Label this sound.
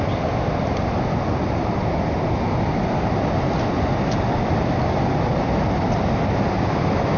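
waterfall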